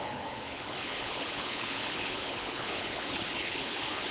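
Lockheed C-5 Galaxy's four turbofan engines running as the aircraft taxis: a steady jet rush with a thin high whine over it. For about the first second there is instead a steady hum with a single thin tone.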